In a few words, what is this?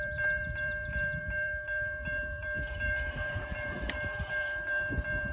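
train horn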